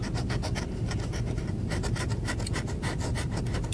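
Scratching the coating off a Mass Lottery $5 Jumbo Bucks scratch-off ticket in quick, repeated short strokes, with a brief pause about two seconds in.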